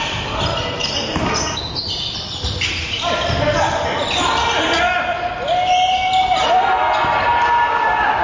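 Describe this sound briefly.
Live basketball game sounds in a large gym: a ball bouncing on the hardwood court, with players' and spectators' voices echoing around the hall.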